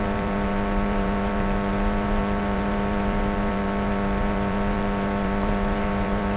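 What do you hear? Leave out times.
A steady hum with many overtones, strongest low in pitch, over a faint hiss, holding unchanged throughout.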